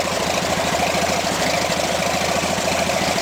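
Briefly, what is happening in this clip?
An engine idling with a steady, unbroken drone.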